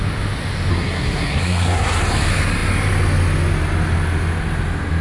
Hsinchu Station - Traffic noise
Train traveling through, From the underpass towards the oppositeSony, PCM D50 + Soundman OKM II
Hsinchu City, Taiwan, 24 September 2013